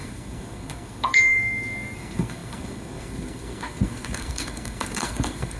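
A smartphone message alert about a second in: a quick upward chime that holds one steady tone for about a second and fades. After it, laptop keyboard keys clicking in irregular typing.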